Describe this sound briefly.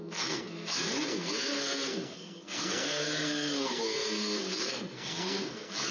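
An RC car's engine sound simulator playing a Nissan RB26 straight-six through a small onboard speaker.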